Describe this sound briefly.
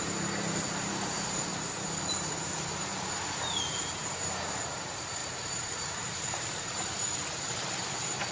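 Steady city street traffic noise.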